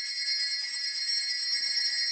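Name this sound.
altar bell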